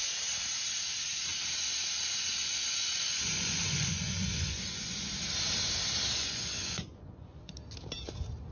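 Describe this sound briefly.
Compressed air hissing steadily from a shop air hose clipped onto a truck tyre's inner-tube valve.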